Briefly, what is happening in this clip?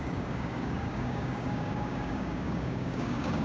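Steady mechanical hum of a Moskva-2020 metro train standing at an underground platform with its doors shut.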